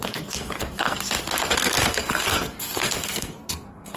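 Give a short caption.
Brown kraft-paper shopping bag rustling and crinkling as hands reach in and pull out a pair of shoes, in three bouts with short pauses between.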